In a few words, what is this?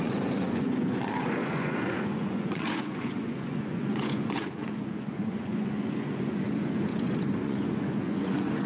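motorcycle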